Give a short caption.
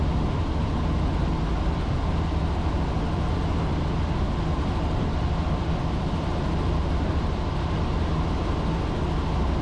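Helicopter in flight: steady, loud drone of the turbine engine and rotors, with a low hum and its overtones that does not change.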